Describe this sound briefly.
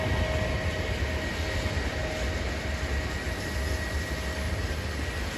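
Long freight train of open-top wagons rolling past at steady speed: a continuous heavy rumble of steel wheels on rail.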